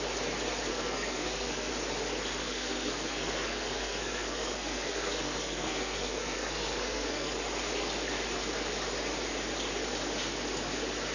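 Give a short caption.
Steady rush of running water from aquarium filtration, with a low steady hum underneath.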